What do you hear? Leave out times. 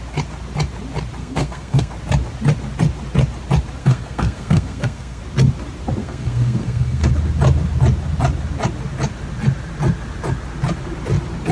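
Scissors cutting through pillow fabric.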